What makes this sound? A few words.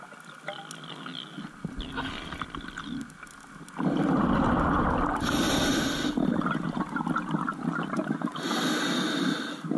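scuba breathing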